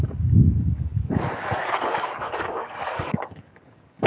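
Handling noise of a kayak being moved: a low rumble, then about two seconds of gritty rolling and scraping as it is wheeled over the ground on its cart, fading out near the end.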